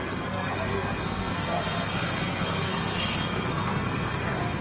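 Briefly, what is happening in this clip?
Outdoor roadside hubbub of many voices talking over traffic noise.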